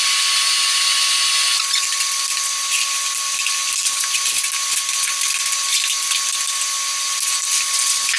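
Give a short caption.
Waterproofing sheet membrane being pulled up and torn away from plywood.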